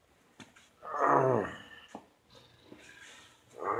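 A man's drawn-out groan falling in pitch, about a second in, with a couple of light clicks around it.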